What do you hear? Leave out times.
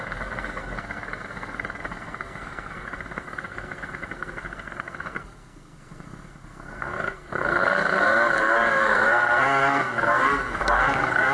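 Tuned two-stroke engine of a Sachs Speedjet RS scooter, fitted with a Stage6 MK2 cylinder and a Yasuni R exhaust, running while riding.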